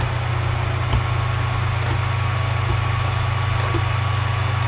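Steady low electrical hum, with a few faint computer mouse clicks roughly a second apart.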